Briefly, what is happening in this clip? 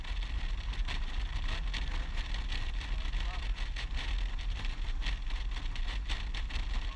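Wind buffeting a helmet-mounted microphone on a Harley-Davidson motorcycle riding at road speed, a loud steady rumble with the engine running underneath.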